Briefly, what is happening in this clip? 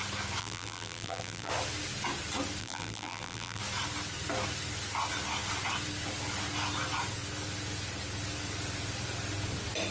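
Tomato, garlic and ginger paste sizzling in hot oil in a frying pan.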